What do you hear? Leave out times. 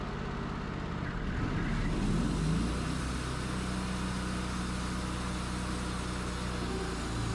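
Wood-Mizer LT35 sawmill's engine running steadily at idle.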